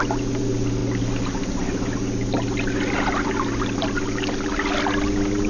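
Flats boat's outboard motor running at a steady pitch while underway, with water splashing and slapping against the hull.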